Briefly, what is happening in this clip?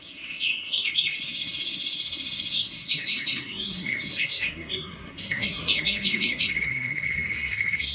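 Several small birds chirping and singing, with many overlapping short calls and rapid trills, over faint low background noise.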